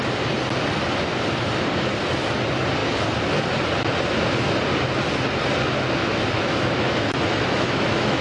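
Steady industrial din of a steelworks: an even rushing noise with a faint low hum beneath it and no distinct knocks or changes.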